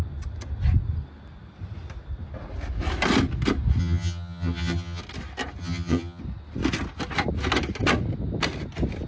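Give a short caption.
Soft aluminium roof flashing crinkling and scraping against clay roof tiles as it is pressed down and moulded to their shape by hand.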